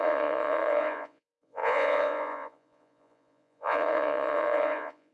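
Moose calling: three long calls with quiet gaps between them, the second one shorter.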